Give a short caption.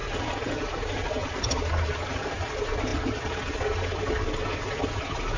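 Steady stream of water gushing out of the outlet pipe of a small homemade electric water pump.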